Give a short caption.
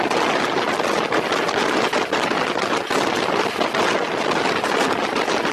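A train running fast, heard from an open window: a heavy wind rush over the microphone, with the clatter and frequent short knocks of the wheels on the track.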